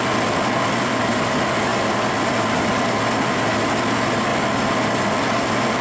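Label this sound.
lathe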